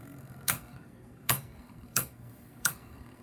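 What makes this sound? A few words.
spinning top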